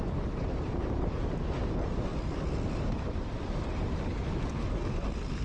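Brutal wind buffeting the microphone: a loud, steady rumbling noise.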